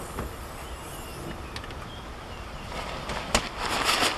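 A sharp click about three and a half seconds in, then a second or so of rustling and scraping as a tent bag is pulled out of a Jeep's open cargo area.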